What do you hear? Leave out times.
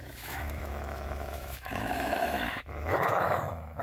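A coyote growling and snarling possessively over a glove it has taken in its jaws.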